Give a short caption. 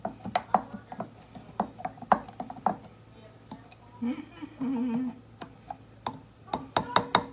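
Wooden spoon knocking and clinking against the inside of a glass pitcher as hot herbal tea is stirred.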